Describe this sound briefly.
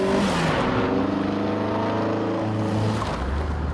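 A car engine revving.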